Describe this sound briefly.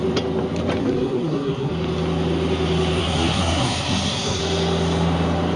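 Cat 305.5E2 mini excavator's diesel engine running steadily under digging load.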